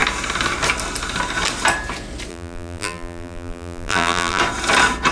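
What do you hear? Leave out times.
Hand-cranked stainless steel pasta machine cutting a spinach pasta sheet into fettuccine, its gears and rollers clicking and rattling.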